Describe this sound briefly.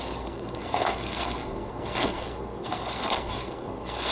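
Curly kale leaves being handled and pressed onto a metal freeze-dryer tray.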